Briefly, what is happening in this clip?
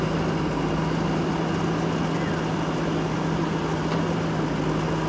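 JCB 3DX backhoe loader's diesel engine running steadily while the machine works.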